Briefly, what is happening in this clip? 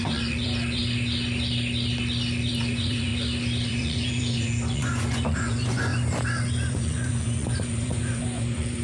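Worn ceiling fan running with a steady low motor hum and a few scattered, irregular clicks. Birds chirp throughout.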